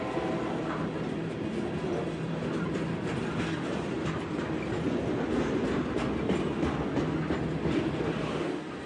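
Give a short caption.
Freight train of open-top phosphate hopper cars rolling past: a steady rumble of steel wheels on rail with clicking over the rail joints.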